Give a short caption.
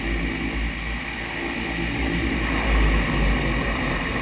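Seaplane's turboprop engines running at taxi power, heard inside the cockpit.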